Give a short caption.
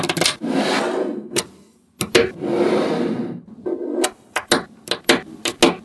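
Small magnetic balls clicking and snapping together as strips of balls are joined and pressed into place, with stretches of rattling as rows of balls shift against each other.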